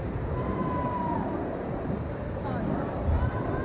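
Swimmers splashing through a freestyle race in a large indoor pool hall: a steady wash of water noise mixed with indistinct voices from the deck.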